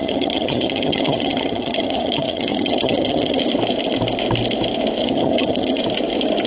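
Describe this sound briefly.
Underwater noise heard through a camera's waterproof housing: a steady muffled hiss and rumble, broken by irregular low knocks and scattered sharp clicks.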